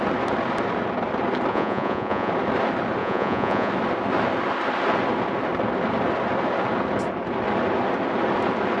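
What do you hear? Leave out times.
Steady, loud rush of wind over the microphone of a glider-mounted camera in flight, from the airflow past the hang glider.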